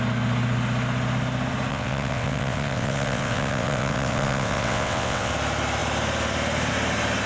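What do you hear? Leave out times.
Scania 4-series truck's V8 diesel pulling a heavy oversize load past, a loud steady low drone.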